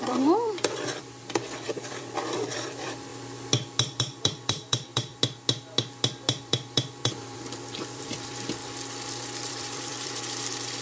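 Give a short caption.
A spoon stirring and scraping simmering tomato sauce in a pot on an induction cooker.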